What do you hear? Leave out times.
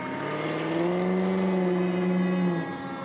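Fire truck siren wailing, its pitch falling slowly and steadily.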